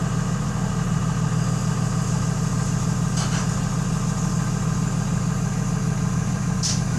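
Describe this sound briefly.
Blue Bird school bus engine idling, a steady low drone.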